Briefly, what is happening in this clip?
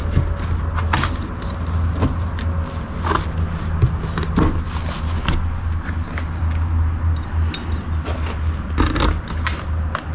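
Handling sounds of an aluminum door-threshold bumper and a tape measure: scattered clicks, taps and scrapes of metal on the stone threshold, over a steady low hum.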